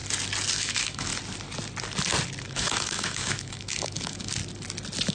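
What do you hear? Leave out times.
Clear plastic wrap and bubble wrap being torn and pulled off a cardboard box by hand, crinkling in irregular bursts.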